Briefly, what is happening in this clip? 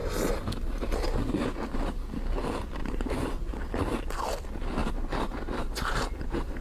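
Close-miked biting and chewing of a soft chunk of freezer-frost ice: repeated crunches and crackles in the mouth, with a steady low hum underneath.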